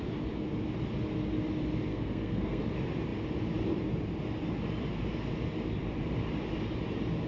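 Steady low background rumble with a faint hum, no distinct events.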